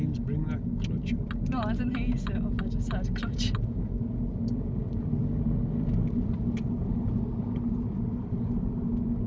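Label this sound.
car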